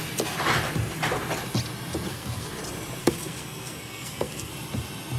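Scattered light clicks and taps from small tools and parts being handled, irregularly every half second or so, the loudest right at the start, over a faint low hum.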